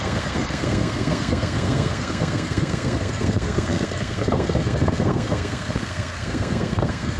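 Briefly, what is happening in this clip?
Motorcycle on the move, its engine running under a loud, uneven rush of wind buffeting the microphone.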